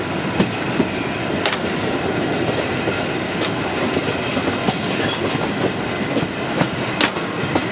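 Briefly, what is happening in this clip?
Train running on the rails, heard from the carriage window.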